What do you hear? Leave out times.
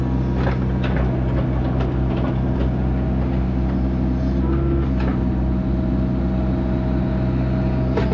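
Heavy construction machine's diesel engine running steadily.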